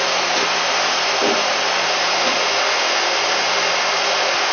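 Steady, even hiss with almost no low rumble, cutting in and out abruptly.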